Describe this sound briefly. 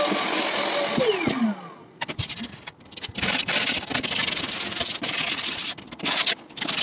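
Irregular scratchy rubbing on the wooden door panel, worked by hand.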